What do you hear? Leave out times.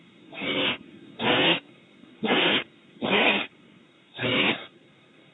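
Barn owl nestling giving its harsh begging hisses ('snoring' calls) at the nest.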